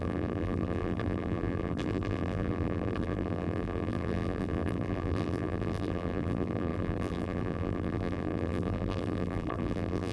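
Steady mechanical hum in the room, with a few faint taps and scrapes of a toothbrush working copper patina onto a soldered glass piece.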